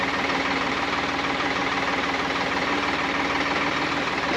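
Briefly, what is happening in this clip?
Solis 50 compact tractor's diesel engine running steadily, its pitch rising and falling several times as it revs up and settles back.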